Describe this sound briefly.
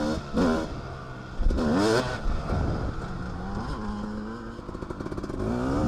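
Two-stroke motocross bike engine, heard from the rider's helmet, revving up through the gears and backing off several times.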